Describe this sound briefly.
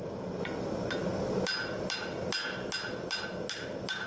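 Blacksmith's hand hammer striking a red-hot hook over the horn of an anvil.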